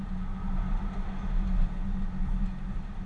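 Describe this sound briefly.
Tyne & Wear Metro train running along the line, heard from the driver's cab: a steady hum with a low rumble of the wheels on the rails.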